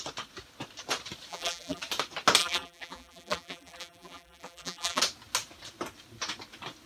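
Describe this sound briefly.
Rain drumming on the translucent greenhouse panels, an irregular patter of sharp drop taps, some much louder than others.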